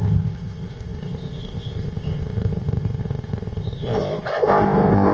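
Lions growling while mating: a low, pulsing growl, then about four and a half seconds in a sudden louder, harsher growl that carries on.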